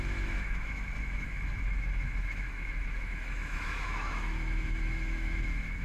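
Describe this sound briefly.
WSK 125's single-cylinder two-stroke engine, fitted with CDI ignition and a Dellorto PHBG carburettor, pulling through the gears on the move, its note rising in pitch in several pulls before it eases off for the rest. Heavy wind rumble on the bike-mounted microphone runs underneath.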